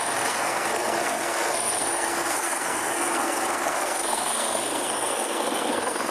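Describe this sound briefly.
Two AgustaWestland AW159 Wildcat helicopters running on the ground with rotors turning: a steady, loud rotor and turbine roar with a high turbine whine that rises slightly.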